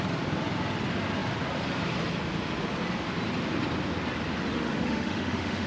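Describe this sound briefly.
Steady city street ambience: road traffic running past continuously, with faint chatter in the background.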